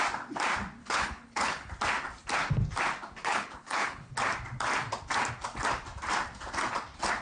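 Audience clapping in a steady, even rhythm of about three claps a second.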